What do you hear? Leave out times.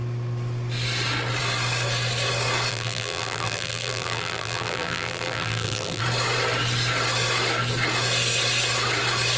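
Jet wood lathe running with a steady hum while a hand-held turning tool cuts and scrapes the spinning wood blank.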